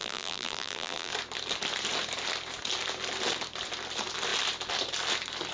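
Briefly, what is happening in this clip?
Plastic mushroom grow bag crinkling and rustling as gloved hands knead and turn it, with the grain spawn and pellet substrate inside shifting and rattling. This is the bag being mixed so the spawn spreads evenly through the substrate.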